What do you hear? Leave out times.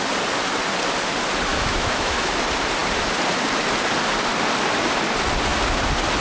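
Small mountain-stream waterfall splashing over rocks, a steady dense rushing of water.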